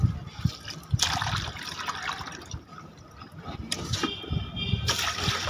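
Water poured from a plastic mug onto the soil of potted plants, splashing and trickling: one pour starting about a second in and tailing off, and another near the end.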